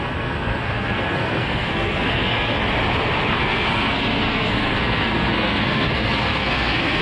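Outdoor background rushing noise that swells gradually louder toward the end, with no siren tone sounding.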